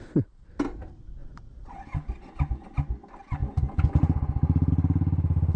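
Motorcycle engine being started: it cranks from about one and a half seconds in, catches about a second and a half later, and settles into a steady idle.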